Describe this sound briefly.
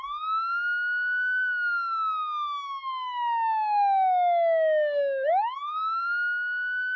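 A wailing siren: a clean tone that sweeps up quickly.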